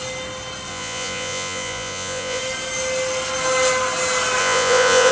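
Radio-controlled Airbus A380 model's engines whining at a steady pitch as the plane flies overhead, growing steadily louder, with a rushing hiss building from about three seconds in. This is the moment an engine on the left wing fails and sheds parts.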